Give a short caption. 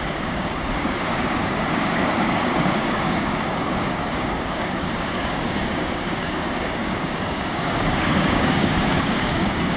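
Sea surf breaking and washing over rocks and pebbles on a rocky shore.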